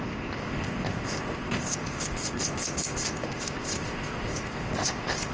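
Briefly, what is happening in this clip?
Small clicks and scratchy ticks of hands working at the needle and thread of a small electric sewing machine.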